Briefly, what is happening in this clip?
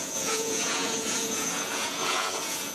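Electric RC helicopter (Devil X360, 1,800 kV motor) flying light 3D manoeuvres: a steady motor whine and rotor blade noise.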